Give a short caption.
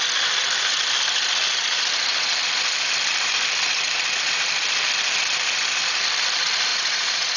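Motor-driven multi-cam rocker-arm machine running fast on its speed control, a steady whirring clatter of many cams and linkages turning at once.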